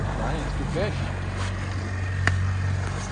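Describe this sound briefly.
Boat's outboard motor running steadily at trolling speed, a low drone mixed with wind and water noise.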